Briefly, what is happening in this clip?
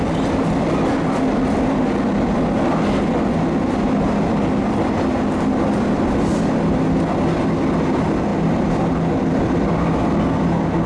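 Kanto Railway diesel railcar running, heard from inside its cab: a steady diesel engine hum under the rumble and clatter of wheels on the rails.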